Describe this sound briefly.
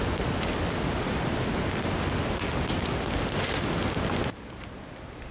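Small open fire of dry twigs and leaves burning with a steady hiss and sharp crackles, mixed with footsteps rustling in dry leaf litter.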